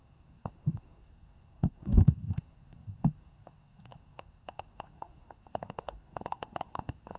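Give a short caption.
Glass dropper pipette clicking and tapping against a small glass dropper bottle close to the microphone.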